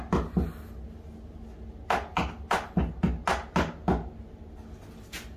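Quick, light taps on a deer cape stretched over a taxidermy shoulder-mount form, struck with a small hand tool. They come in two runs of about four taps a second, with a pause of about a second and a half between them.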